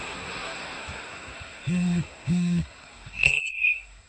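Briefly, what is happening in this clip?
Surf washing up a shingle beach.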